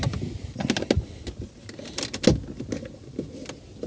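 Hard plastic car-interior trim clicking, scraping and knocking as a centre-console insert is worked loose and lifted out by hand, with one sharp knock about two and a half seconds in.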